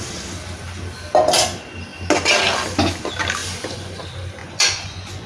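Metal ladle stirring freshly added tamarind water through fried onions and tomatoes in a metal cooking pot, scraping and clinking against the pot several times, the sharpest clink about four and a half seconds in. A low steady hum runs underneath.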